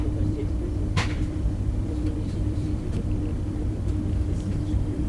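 Passenger train rolling along the track, heard from inside the carriage: a steady rumble with a constant hum, and two sharp clicks about a second apart near the start as the wheels pass over rail joints or points.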